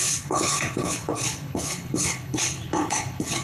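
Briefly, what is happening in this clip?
Spoon scraping and knocking roasted whole spices out of a pan into a steel mixer-grinder jar.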